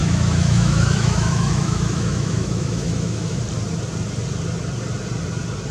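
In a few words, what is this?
engine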